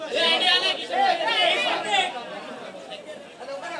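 Chatter of several men's voices talking close by, loudest in the first two seconds and then dropping off.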